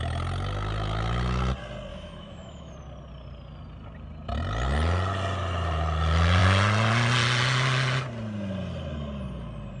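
Toyota Hilux Surf's 3.0 turbo-diesel engine revving hard in two bursts as the wheels spin in deep snow. The first burst cuts off sharply about two seconds in. The second lasts about four seconds and brings a loud hiss of spinning tyres and thrown snow at its peak. A thin high whistle rises and falls with the revs.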